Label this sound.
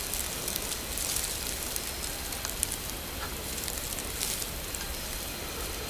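rustling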